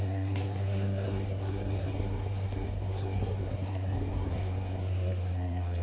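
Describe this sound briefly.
Race car engine running hard, heard loud from inside the stripped, roll-caged cabin at racing speed.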